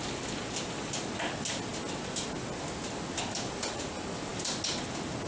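Light, irregularly spaced clicks and taps as a cordless drill is handled and set against a wooden table frame; the drill motor is not running.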